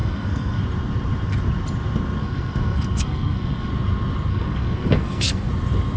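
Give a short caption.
Steady low rumble, like a motor or passing traffic.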